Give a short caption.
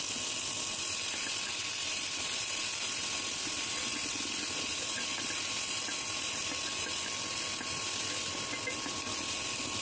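Sliced onions sizzling in hot oil in an aluminium pot. The hiss starts suddenly as they go in and eases a little later.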